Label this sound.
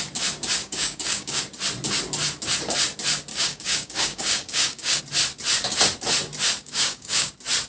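spray bottle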